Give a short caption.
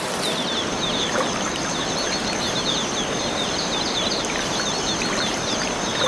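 Tropical forest ambience.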